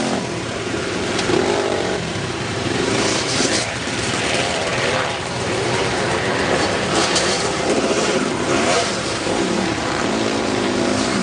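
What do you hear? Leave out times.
Several off-road motorcycles running together, their engines revving up and down at different pitches over one another.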